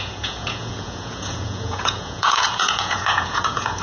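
A white spoon scraping and clicking against the inside of a steel bowl while scooping up cream cheese filling. It comes as a quick cluster of clicks and scrapes starting about halfway through.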